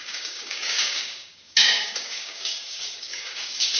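Steel parts being handled: rattling and scraping metal with one sharp, loud clank a little under two seconds in, then more uneven clanking and knocks. The metal is steel roll-cage tubing and clamped stand gear being fitted.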